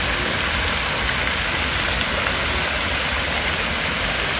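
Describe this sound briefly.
Many thin fountain jets splashing steadily back into a shallow pool, a continuous even rush of falling water.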